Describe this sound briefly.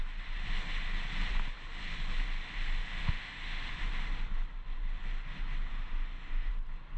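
Downhill mountain bike at speed on a dirt trail: wind buffeting the microphone, tyres hissing over dirt and gravel, and the bike rattling and knocking over bumps.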